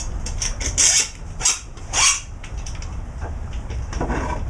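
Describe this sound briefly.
A metal clamp being handled and fitted onto a wooden box.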